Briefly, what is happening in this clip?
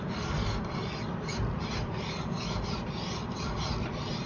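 A flat hand file drawn sideways along a flat of a steel octagonal muzzleloader barrel, rasping in quick, even, repeated strokes. This is draw-filing to cut back the smooth factory finish to an even file grain before bluing.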